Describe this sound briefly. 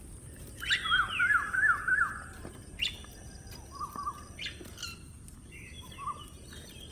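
Small songbird calling in repeated short chirping phrases, some sweeping down in pitch, over a steady outdoor hiss.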